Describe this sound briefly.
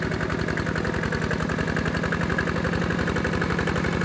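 Kubota two-wheel walking tractor's single-cylinder diesel engine chugging steadily under load as it pulls a disc plough through wet paddy soil.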